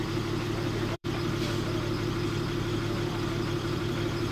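Bus engine running, a steady drone with a low hum heard from inside the passenger cabin. The sound drops out for an instant about a second in.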